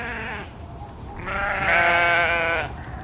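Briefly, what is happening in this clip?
Sheep bleating.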